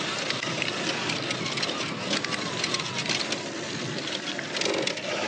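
79 Bike Falcon M electric dirt bike ridden over rough ground, with loud drivetrain noise and rattling. The rider finds the drivetrain unusually loud and not running smoothly.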